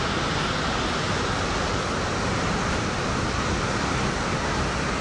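Lodh Falls in monsoon spate, heavy water pouring down the cliff in a steady, loud rush with no breaks.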